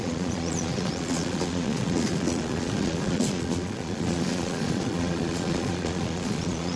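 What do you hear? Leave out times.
Kalka–Shimla narrow-gauge toy train running, heard from aboard: a steady rumble and clatter of the wheels on the track.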